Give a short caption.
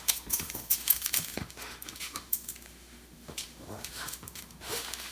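French bulldog playing with a plush toy on a hardwood floor and rug: quiet, scattered taps and scuffs of paws and toy.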